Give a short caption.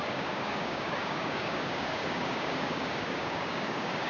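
Steady wash of ocean surf breaking along a sandy beach.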